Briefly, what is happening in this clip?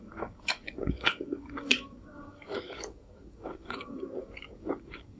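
Close-miked chewing of pulao rice and chicken curry, a steady run of wet mouth smacks and clicks.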